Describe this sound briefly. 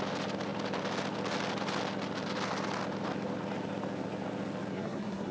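A ship's engines running with a steady drone.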